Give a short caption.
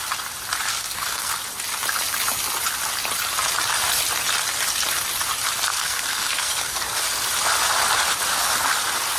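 Pickup truck's tyres rolling through wet mud and puddles on a dirt track.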